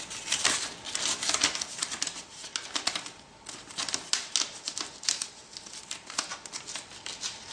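A strip of adhesive tape being handled and folded back on itself to make it double-sided: an irregular run of small sticky crackles and clicks, easing off briefly near the middle.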